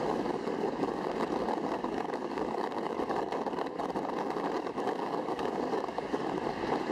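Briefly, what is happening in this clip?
Steady engine and road noise heard from aboard a moving jeepney, its diesel engine running at an even cruising pace.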